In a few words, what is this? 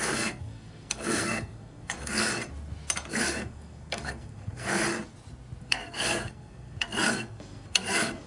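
file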